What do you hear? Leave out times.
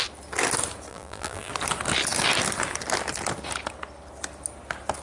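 Plastic snack packet crinkling and crackling as it is handled, in short irregular bursts.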